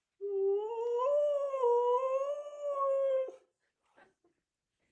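A husky's long howling 'talk', one call of about three seconds that wavers up and down in pitch. It is the dog answering back at being told to go to bed.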